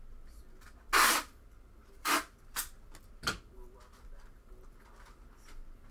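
A stack of glossy Panini Prizm trading cards being slid off one by one from hand to hand: four short swishes, the loudest about half a second in, with faint ticks of card edges between.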